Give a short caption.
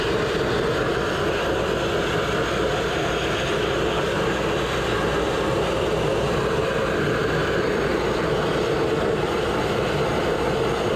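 Abrasive grit blasting: a steady loud roar and hiss of compressed air and grit from the blast nozzle striking steel, stripping rust and paint from a mobile crane.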